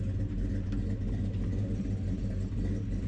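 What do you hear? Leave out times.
1968 Chevelle SS big-block V8 starting.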